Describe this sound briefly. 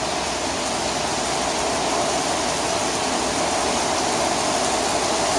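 Heavy rain pouring down in a thunderstorm downpour: a steady, even hiss with no breaks.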